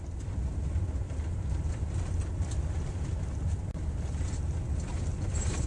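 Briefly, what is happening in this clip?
Heavy wind buffeting on the microphone, mixed with road noise, during an open-air ride along a paved road.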